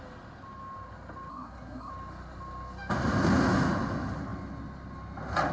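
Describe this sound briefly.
Mack front-loader garbage truck emptying a dumpster. The diesel revs up as the hydraulic forks raise the dumpster over the cab.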